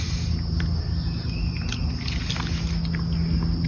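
A small dog sniffing and nosing at a berry held out in a hand, heard as faint scattered short sniffs and clicks. Under it runs a steady low rumble with a faint hum.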